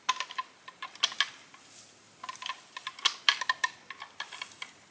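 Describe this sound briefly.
Hand-operated lever cable winch being worked to tension a steel zip-line cable.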